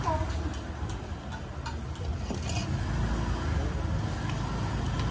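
Steady low rumble of motorbike traffic and street-market background, a little stronger in the second half, with a few light clicks of a metal spoon against a ceramic bowl.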